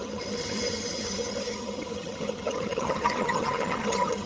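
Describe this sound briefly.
Scuba diver breathing through a regulator underwater: a high hiss on each inhale.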